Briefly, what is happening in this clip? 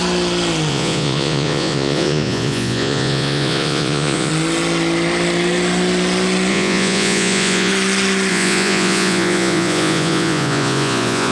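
Diesel pickup engine.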